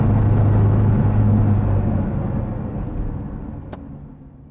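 Cabin noise of a Subaru Impreza GC8 on the move: the flat-four engine's steady low drone and road noise, fading out to silence over the last few seconds.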